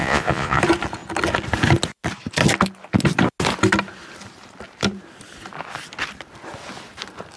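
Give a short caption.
Cant hook working a heavy log on a sawmill bed.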